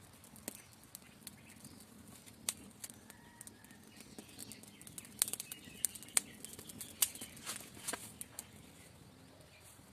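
Small fire of dry grass and sticks crackling, with sharp irregular pops that come thickest about five to eight seconds in.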